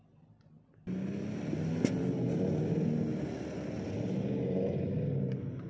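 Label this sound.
vehicle engine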